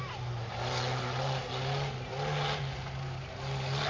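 Engine of a small off-road 4x4 revving up and down as it drives over dirt mounds on the course.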